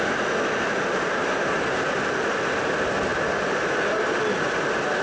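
R68 New York City subway car running through the tunnel, heard from inside the car: a steady, loud rush and rumble of the moving train that holds even throughout.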